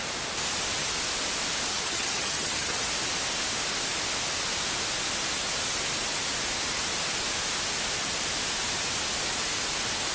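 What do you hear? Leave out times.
Loud, steady static hiss, strongest in the high treble. No speech or other sound can be heard through it, even though the interviewee is talking: the audio track carries only noise.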